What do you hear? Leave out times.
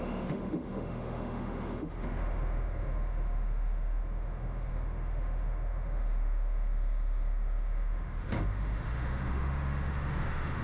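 John Deere tractor engine running steadily, heard from inside the cab as it drives along the road.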